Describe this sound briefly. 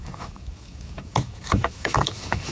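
Small flathead screwdriver working at a plastic screw cover in a truck's door-panel pull cup: a scatter of sharp clicks and light scrapes of metal on hard plastic as the cover is pried.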